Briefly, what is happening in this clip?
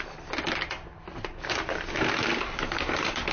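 Crinkling and crackling of a plastic granola bag as it is handled and torn open.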